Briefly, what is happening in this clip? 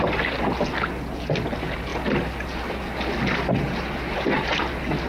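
Wooden rope-hauled river ferry under way: scattered, irregular wooden knocks and creaks from the deck and rigging, about a dozen clunks spread unevenly through the passage.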